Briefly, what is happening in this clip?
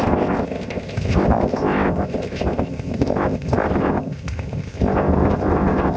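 Mountain bike riding a dirt singletrack: wind rushing over the camera microphone in surges, mixed with tyres rolling on the ground and the bike rattling, with a few sharp clicks.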